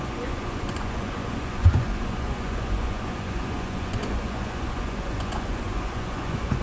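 A few faint computer mouse clicks, scattered and irregular, over a steady low hum. There is one soft low thump about one and a half seconds in.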